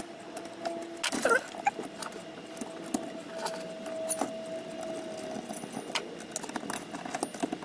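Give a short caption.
Small screws, nuts and aluminium servo brackets clicking and clinking as a servo is bolted in with a screwdriver: scattered sharp metal clicks.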